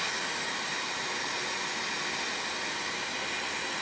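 JBC hot air rework station blowing a steady hiss of hot air from its nozzle onto a small SMD component to melt its solder for desoldering.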